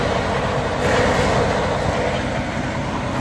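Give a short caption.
Semi-truck diesel engine idling steadily, a low even rumble.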